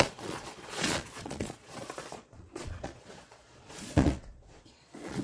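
Handling noise of someone moving about on a floor and reaching for a cardboard box: rustling with scattered light knocks, and a heavier thump about three and a half seconds in.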